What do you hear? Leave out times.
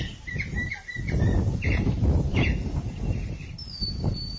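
Small birds chirping in many short calls.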